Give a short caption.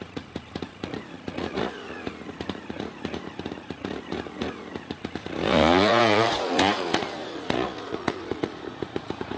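A trials motorcycle engine ticking over with rapid popping, blipped hard in short revs that rise and fall sharply.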